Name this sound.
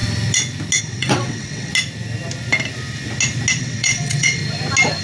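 metal tools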